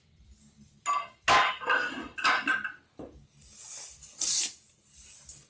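Aluminium CNC frame parts being handled: a slotted aluminium extrusion plate set down on a metal bench with a few clanks and knocks about a half to two and a half seconds in, the loudest near the start of that run. Then the rustle and scrape of a foam packing sheet being lifted out of a cardboard box.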